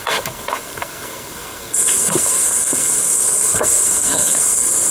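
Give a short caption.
Hard knocks and clicks come at irregular intervals as hand tools and pieces of wood are handled on a wooden workbench.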